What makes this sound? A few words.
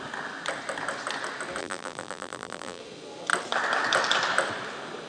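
table tennis ball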